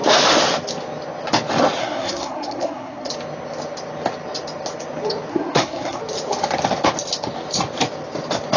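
Box cutter scraping through packing tape on a cardboard shipping box, then the cardboard flaps being pulled open. Rustling and scraping with scattered sharp clicks, and a louder scrape near the start and again near the end.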